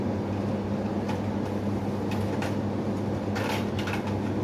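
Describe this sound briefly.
Hard plastic parts of a faucet water filter kit and their clear plastic packaging clicking and rattling as they are handled, a handful of sharp clicks at irregular moments over a steady low hum.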